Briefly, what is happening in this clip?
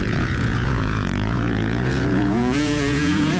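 Two-stroke motocross bike engine under race riding, heard from the rider's helmet.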